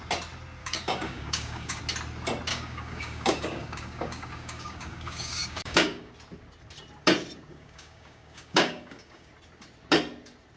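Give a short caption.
Small Komatsu crawler bulldozer's diesel engine running steadily for most of the time.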